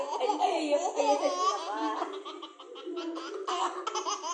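Baby laughing in repeated bursts of giggles while being played with, dipping briefly about midway.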